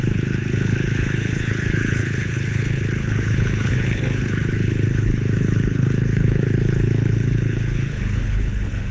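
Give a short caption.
Motorcycle engine running at cruising speed, heard from the rider's seat with wind and road noise over the microphone.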